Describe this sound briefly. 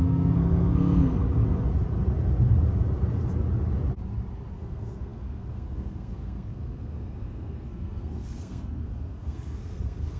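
Cabin sound of a moving Aston Martin DBX 707: a steady low rumble from the engine and the road.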